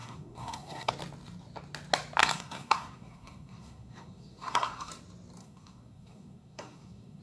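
Small folded paper slips rustling and crinkling as they are drawn and unfolded by hand, in short scattered crackles that thin out in the second half.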